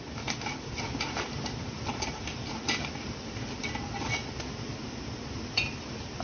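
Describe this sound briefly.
Kitchenware being handled: irregular light clinks and knocks.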